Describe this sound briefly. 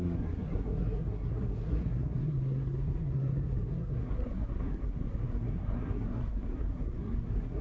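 Car driving in town, heard from inside the cabin: a steady low rumble of engine and road noise, with the engine note shifting pitch a few times as the car speeds up and slows.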